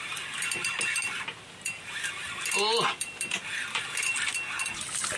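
Fishing reel being cranked against a hooked fish, its mechanism giving off faint, irregular clicks and ticks: a noisy reel. A short voice exclamation about three seconds in.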